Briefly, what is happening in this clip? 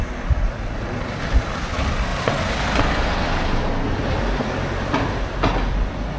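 A vehicle passing by on the street.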